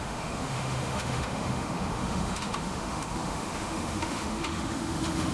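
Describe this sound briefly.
Pork tripe and cabbage sizzling hard on a flat steel griddle, a steady loud hiss of frying and steam, with scattered sharp clicks.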